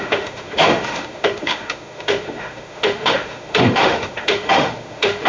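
Brake pedal and linkage of a 1958 Chevy Apache being pumped by hand: a string of short clunks and creaks, about two a second. The pedal goes to the floor and stays there with no return.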